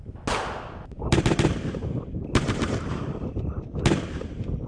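Gunshots in a series: a single shot, a rapid burst of several, then three more single shots about a second or more apart, each trailing off in an echo.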